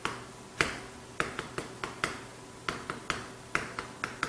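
Chalk tapping on a chalkboard as Korean characters are written by hand: a string of short, sharp, irregular taps, a few each second.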